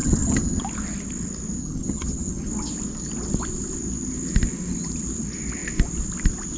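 Shallow river water sloshing around a person working a cast net by hand, with a few sharp knocks and a steady high whine.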